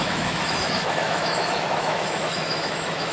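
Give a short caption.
Diesel engine of a crawler bulldozer running steadily, a low drone that holds one pitch.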